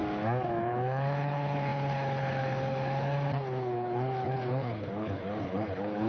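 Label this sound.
snowmobile engine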